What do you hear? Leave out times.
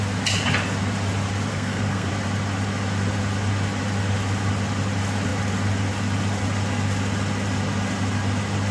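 Pot of vegetables and water heating on the stove: a steady hiss over a low, even hum, with a few faint clicks.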